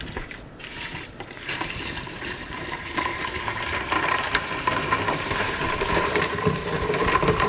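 Hot brine poured from a pot into a plastic tub of ice cubes and spices, with a few light clicks at first, then the splashing stream growing steadily louder.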